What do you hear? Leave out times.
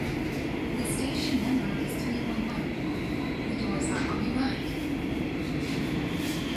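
Interior running noise of a Korail Line 3 electric subway car (Woojin-built, IGBT-inverter trainset 395) travelling through a tunnel: a steady loud rumble of wheels on rail with scattered clicks and knocks.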